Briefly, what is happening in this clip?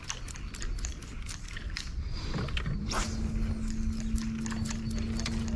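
Scattered light clicks and taps.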